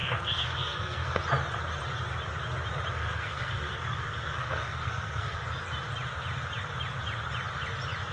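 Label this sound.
ambience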